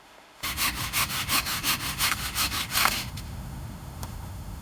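Hand saw cutting through wood in quick, even back-and-forth strokes, about five a second, starting about half a second in and stopping about three seconds in; a low steady background follows.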